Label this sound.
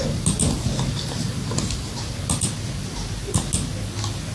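computer mouse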